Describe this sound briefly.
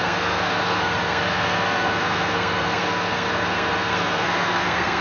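Fire engine's engine running steadily at idle, a continuous low hum.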